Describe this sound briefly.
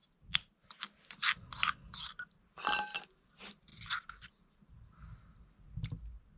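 Tree tomato being mashed on a flat Nepali grinding stone (silauto) with a stone pestle. A metal spoon scrapes the wet paste off the stone and pestle in short scrapes and clicks.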